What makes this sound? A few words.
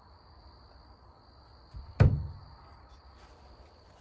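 fork leg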